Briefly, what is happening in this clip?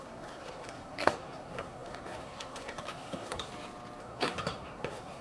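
Paperboard ice cream carton being opened by hand: scattered small clicks and scrapes of the cardboard flaps.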